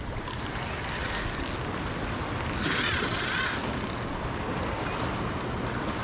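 Wind on the microphone over the sea, with a spinning reel being cranked to retrieve a cast lure. Light clicks come in the first couple of seconds, and a louder rush of hiss lasts about a second around three seconds in.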